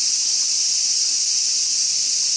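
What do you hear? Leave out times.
Steady high-pitched insect chorus of a hot summer day, with scattered light clicks and clinks of small metal alcohol-stove burners and lids being set down and picked up on a stainless steel heat-shield table.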